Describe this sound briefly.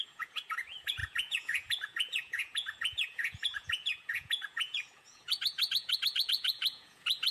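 Stripe-throated bulbul (merbah lekir) calling.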